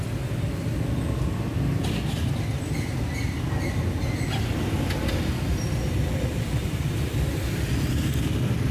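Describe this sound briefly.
Steady low rumble of road traffic outdoors.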